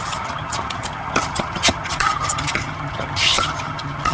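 Pickleball rally: paddles popping against the plastic ball in a quick exchange, about half a dozen sharp pops roughly every half second, with shoes scuffing on the court.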